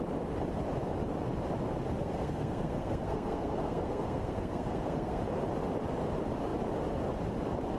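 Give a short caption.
Steady wind buffeting the microphone of a camera on a moving motorcycle at road speed, with the bike's running and road noise mixed underneath.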